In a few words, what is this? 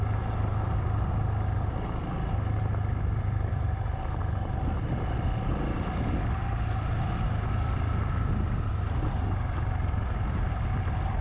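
vehicle engine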